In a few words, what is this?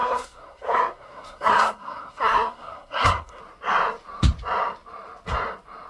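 breathing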